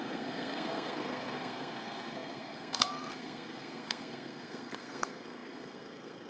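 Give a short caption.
A motor vehicle passing by.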